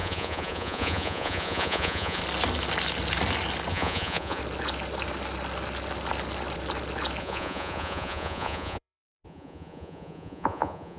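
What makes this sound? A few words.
wooden spoon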